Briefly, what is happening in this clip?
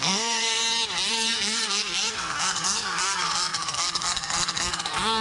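Taylor 50cc two-stroke engine of a 1/5-scale RC buggy revving hard and backing off over and over as it is driven, its pitch sweeping up and down repeatedly, with a couple of stretches held at high revs of around 12,000 to 15,000 rpm.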